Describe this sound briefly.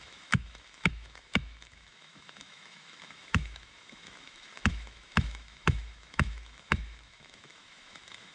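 Wooden baton striking the spine of an ESEE Laser Strike knife, driving the blade through a wet madrone log. About fourteen sharp knocks.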